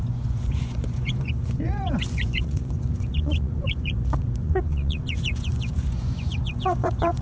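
Young Buff and Lavender Orpington chickens peeping and clucking as they forage: short high peeps scattered throughout, one longer call that rises and falls about one and a half seconds in, and a quick run of clucks near the end, over a steady low rumble.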